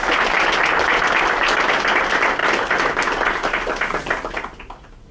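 Audience applauding, a dense patter of many hands clapping that dies away about four to five seconds in.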